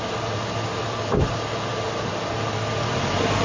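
Chevy Avalanche pickup's V8 engine running at low speed as the truck creeps forward on a dirt track, tyres crunching, growing steadily louder as it approaches. A single loud thump about a second in.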